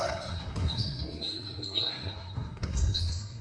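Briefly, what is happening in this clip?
Indoor volleyball rally sounds in a gymnasium: repeated sharp smacks of the ball off hands and floor, mixed with players' shouts and calls, echoing in the large hall.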